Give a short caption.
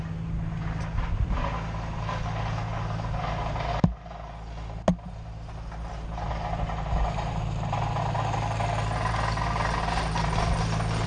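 Spider lift's engine running steadily at constant speed.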